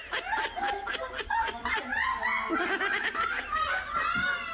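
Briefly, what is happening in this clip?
Women laughing hard in repeated loud bursts of giggles and snickers, with a few words mixed in.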